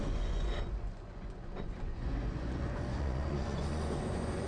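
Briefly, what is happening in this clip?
All-terrain vehicle's engine running with a steady low drone, heard from inside the cabin.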